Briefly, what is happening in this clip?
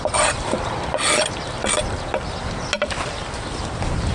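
Large kitchen knife scraping and tapping on a wooden cutting board, pushing chopped peppers off into a cauldron.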